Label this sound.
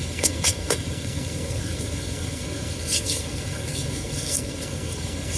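clicks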